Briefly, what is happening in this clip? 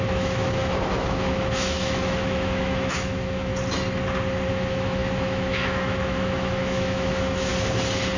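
Large steel circular saw blade being handled.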